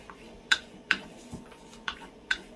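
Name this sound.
kitchen utensil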